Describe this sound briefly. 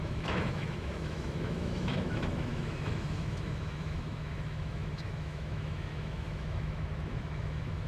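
Heavy earthmoving machinery's diesel engine running steadily.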